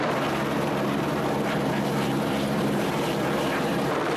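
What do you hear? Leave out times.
Helicopter flying overhead: a steady, loud rotor and turbine din with a low hum.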